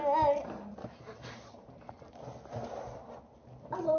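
A child's brief voice at the start, then faint rustling and handling of a cardboard box as it is being opened.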